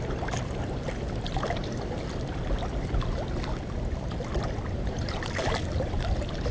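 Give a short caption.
Small waves lapping and trickling among rocks at the water's edge.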